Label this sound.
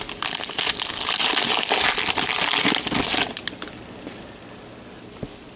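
card pack wrapper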